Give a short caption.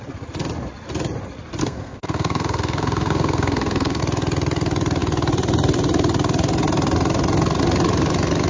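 Coleman CT200U minibike's single-cylinder engine, fitted with a PWK 30 mm carburetor, running steadily while being ridden, with road and wind rush.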